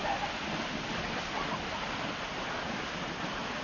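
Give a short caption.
Water gushing and spraying from a leaking drinking-water pipeline: a steady, even rush.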